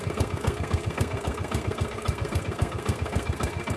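The engine of a small outrigger fishing boat running steadily, with a fast, even beat.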